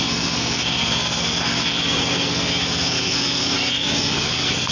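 A motor engine running steadily with an even low hum, a fine regular throb in it, and a high buzzing above.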